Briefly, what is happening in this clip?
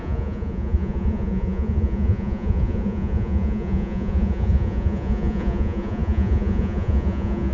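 Compact track loader diesel engines running steadily under load as the loaders push and grade dirt.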